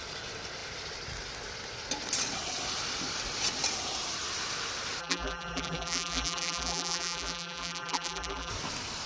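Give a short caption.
Meat and onion chunks frying in a stainless steel pot, stirred with a metal slotted spoon.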